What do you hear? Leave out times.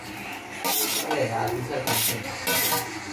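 A steel bowl knocking and scraping against a steel kadai as soya chunks and potato pieces are tipped into the gravy.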